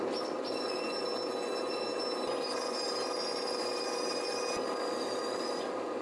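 Steady background hum and hiss with a few high, steady whines. The noise shifts slightly a few times, about two and four and a half seconds in.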